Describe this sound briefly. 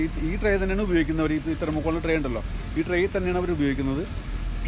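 A man talking continuously, with a steady low hum underneath.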